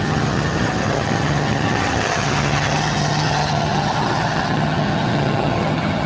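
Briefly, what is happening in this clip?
Diesel tour bus grinding up a steep climb, its engine working hard with a steady low note.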